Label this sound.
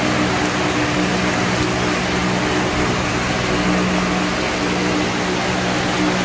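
ventilation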